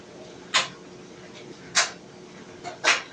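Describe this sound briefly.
Clothes dryer running.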